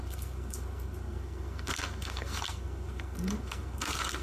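Plastic potato chip bag crinkling and rustling as chips are taken out, in a few short crackly bursts, the busiest near the end.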